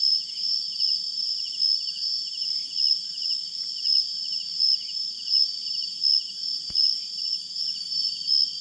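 Night insects chirring in a steady high chorus that pulses about twice a second, with one sharp click about seven seconds in.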